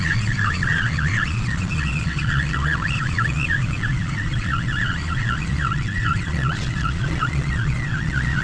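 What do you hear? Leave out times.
A steady low hum, with a busy twittering of quick high chirps over it.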